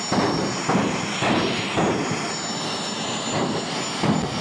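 Drag racing cars' engines running loud at the starting line, surging again and again over a steady high whine.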